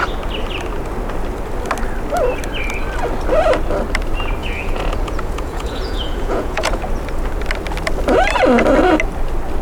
Huminakuja, Oulu, Finland - Damaged tree swaying in the wind
A damaged tree swaying in the wind next to the park at Meri-Toppila. Recorded with Zoom H5 with the default X/Y capsule. Wind rumble removed in post.
Pohjois-Pohjanmaa, Manner-Suomi, Suomi, 15 May 2020